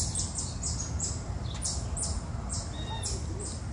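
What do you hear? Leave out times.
Birds chirping.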